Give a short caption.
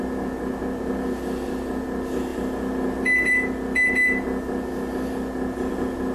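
Hamilton Beach microwave oven humming steadily.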